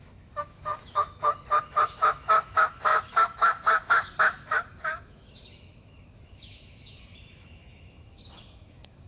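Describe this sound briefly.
A loud bird call.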